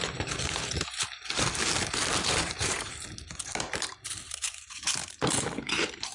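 Foil snack bag crinkling as a hand rummages in it, then crunchy puffed snacks being bitten and chewed, a dense run of sharp crackles and crunches.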